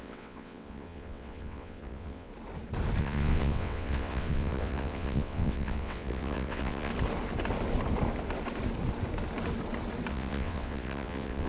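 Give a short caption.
Wind buffeting the microphone over the rumble and rattle of a mountain bike's knobby tyres rolling on dry dirt singletrack.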